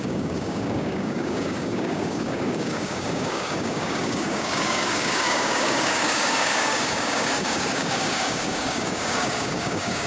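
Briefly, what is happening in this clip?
The GE90 turbofan engines of a Boeing 777-300ER whining and rushing as the airliner rolls past on the ground.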